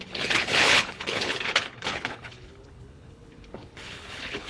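Wrapping and tissue paper rustling and crinkling as a gift box is opened, loudest in the first second, then scattered crackles and softer rustling as the coat is lifted out.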